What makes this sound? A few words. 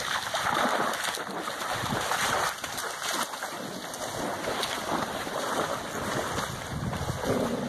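splashing water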